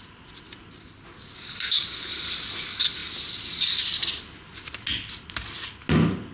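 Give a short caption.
Hands handling and turning a plastic recoil pull-starter housing from a Honda GCV160 engine: short scratchy rubbing and scraping sounds.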